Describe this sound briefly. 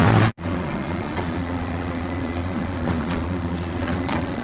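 A Caterpillar 365C hydraulic excavator's diesel engine runs steadily as it digs, with scattered short knocks and scrapes from the bucket working the soil.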